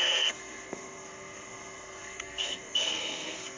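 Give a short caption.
Wood lathe turning tool cutting a small spinning spindle blank in a series of passes to take down its thickness.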